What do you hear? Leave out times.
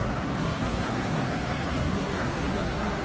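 Indoor waterpark din: a steady rush of moving water from the slides and pools, with distant voices and shouts mixed in.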